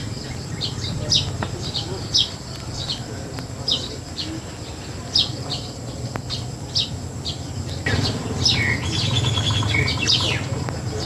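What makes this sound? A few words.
bird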